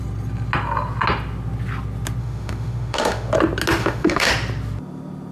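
A glass food container knocking on the counter, then a quick run of sharp clicks as its plastic snap-lock lid is pressed on and clipped shut, over a low steady hum.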